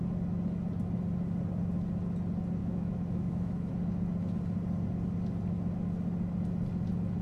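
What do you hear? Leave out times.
Diesel engine of a JR Hokkaido KiHa 40 railcar idling steadily while the car stands at the platform.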